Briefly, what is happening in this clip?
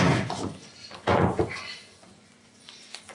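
A coiled cable and its plastic connector knocking and scraping against corrugated metal wall cladding while being tucked in behind a microinverter.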